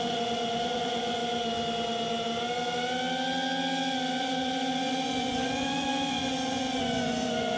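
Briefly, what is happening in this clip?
FPV multirotor drone's electric motors and propellers whining, heard from its onboard camera. The pitch wavers up and down with the throttle as it climbs and flies over the trees.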